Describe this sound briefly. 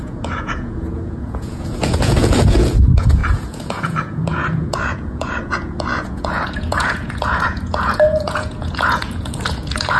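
White domestic duck dabbling its bill in a glass bowl of water with chopped tomato and spinach.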